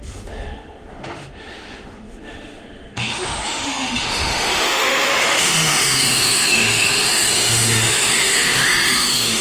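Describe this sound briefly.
A few light clicks and knocks of handling.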